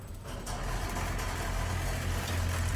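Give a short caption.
A 2017 NLM passenger lift car travelling downward, rated at 1 m/s, heard from inside the car.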